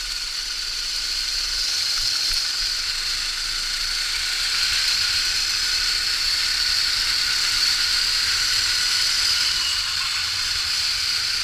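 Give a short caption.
Go-kart engine running steadily at racing speed, heard from onboard with a steady high whine and wind rumble on the microphone.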